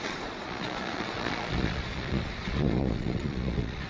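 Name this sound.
train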